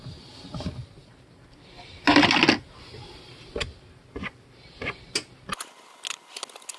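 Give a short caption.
Wire whisk mixing flour into cake batter in a plastic mixing bowl.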